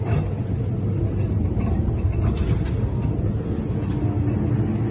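Ghost train car rolling along its track, a steady low rumble with scattered clicks and clacks from the wheels.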